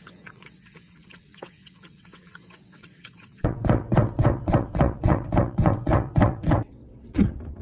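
Knife chopping rapidly on a cutting board, an even run of about four to five chops a second for some three seconds starting about midway, then a single chop near the end. Before the chopping there are only faint light taps.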